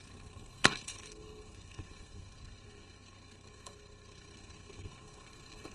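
A sharp knock about half a second in, with a lighter one just after, over the low steady hum of an outboard motor idling.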